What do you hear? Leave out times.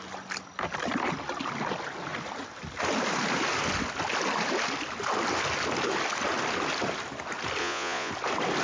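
Kayak paddle strokes splashing and dripping on a slow river.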